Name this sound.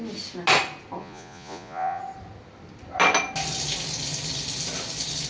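dishes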